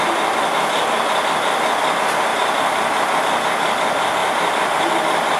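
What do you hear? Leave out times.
KiHa 40 diesel railcars idling at a standstill, a steady engine hum with no change in level.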